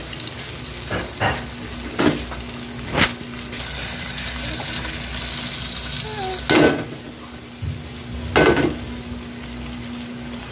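Whole shrimp frying in oil in a nonstick pan over low heat, a steady gentle sizzle, broken by a few sharp knocks, the loudest about six and a half seconds in.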